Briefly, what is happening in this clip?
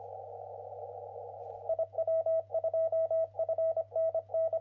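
Morse code heard on a radio.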